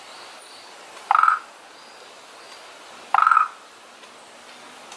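A frog calling: two short, pulsed croaks about two seconds apart, each under half a second long.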